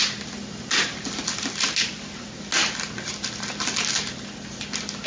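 Hands working plastic wrapping and tape off a hard acrylic case: three loud sharp clicks, near the start, about a second in and just before three seconds, with a few fainter clicks between them.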